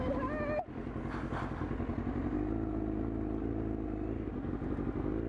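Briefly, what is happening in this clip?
Motorcycle engine running steadily while riding along, heard through a helmet camera with wind rush on the microphone; the engine is most likely the rider's 1999 Kawasaki ZX-9R Ninja inline-four.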